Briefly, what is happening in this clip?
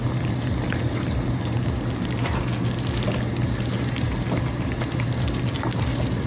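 Thick creamy chicken stew bubbling in a pan as a spoon stirs it, with a few sharp clicks of the spoon against the pan and a steady low hum underneath.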